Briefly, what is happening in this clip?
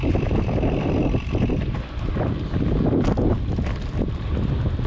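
Wind buffeting the microphone of a camera riding on a mountain bike, over the steady rumble of knobby tyres rolling on dirt singletrack. Scattered short knocks and rattles come from the bike over bumps.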